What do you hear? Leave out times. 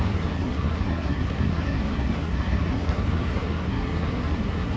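Sydney Trains K set double-deck electric train running between stations, heard from inside the carriage: a steady low rumble with an even hum over it.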